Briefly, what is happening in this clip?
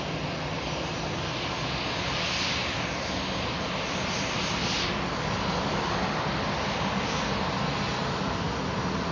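Airbus A319-111 taxiing with its CFM56 turbofan engines at idle.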